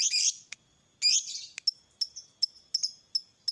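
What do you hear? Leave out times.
Lovebird calling: a few sharp separate chirps.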